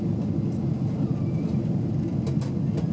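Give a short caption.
Boeing 747-8 cabin noise in descent: the steady drone of the GEnx engines and the airflow over the fuselage, heard inside the cabin from a window seat over the wing.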